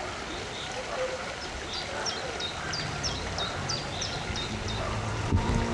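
A songbird singing a quick run of about a dozen repeated high notes, each sweeping downward, about three a second; near the end a single sharp thump is the loudest sound, over faint outdoor background noise.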